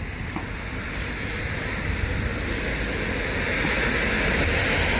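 A vehicle approaching on a wet road, its tyre hiss growing steadily louder, over a low wind rumble.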